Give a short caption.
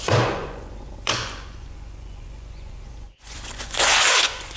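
Fresh corn husks being torn and peeled back by hand.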